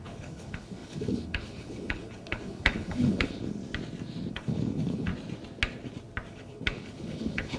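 Chalk writing on a blackboard: irregular sharp taps and short scratches as the letters are written.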